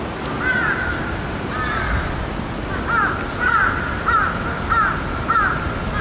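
Crow cawing repeatedly: a couple of scattered caws, then a quick run of about six caws, roughly two a second, over a steady background hiss.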